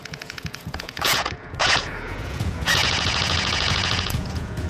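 Airsoft rifle firing on full auto: a rapid run of sharp clicking shots, two short noisy bursts, then a second, louder run of rapid fire lasting about a second and a half.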